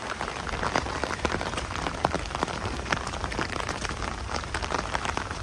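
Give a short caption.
Steady rain falling.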